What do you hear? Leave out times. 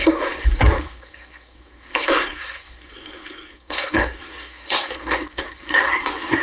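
Metal serving spoon stirring a thick mix of ground beef, bacon, cheese and tomatoes in a slow cooker's stoneware crock.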